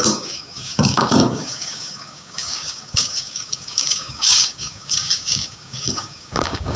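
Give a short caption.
Scissors cutting fabric and cloth being handled on a table, heard as irregular rustles and snips.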